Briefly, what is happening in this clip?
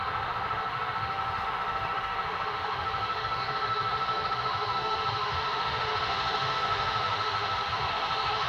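Twin jet engines of a Boeing 737 airliner at low taxi power: a steady whine with two held tones over a rushing noise, growing slowly louder as the plane taxis closer.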